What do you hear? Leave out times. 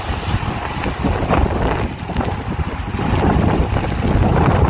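ATR 72 twin-turboprop airliner's engines and propellers running at takeoff power during its takeoff roll, a steady rushing drone.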